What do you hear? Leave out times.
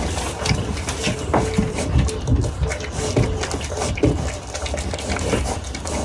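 A lamb being handled on a livestock scale: scattered light knocks and shuffles.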